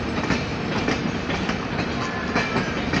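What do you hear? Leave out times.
Long train of passenger coaches rolling past, with steady wheel rumble and clickety-clack of wheels over rail joints.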